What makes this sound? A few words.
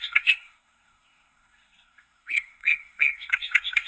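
bird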